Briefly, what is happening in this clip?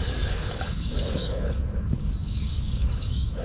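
Steady, high-pitched drone of insects singing, over a low background rumble.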